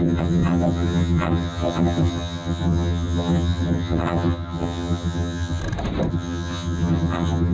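Fishing reel clicking and grinding as a fish is played on the rod, with irregular clicks over a steady low rumble.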